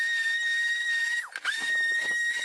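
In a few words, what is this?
palm sander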